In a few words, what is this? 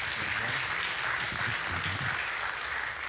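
applause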